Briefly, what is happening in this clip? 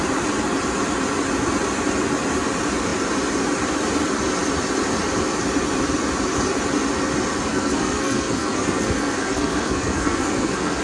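Car wash dryer blowers running, a loud steady rush of air over a constant motor hum.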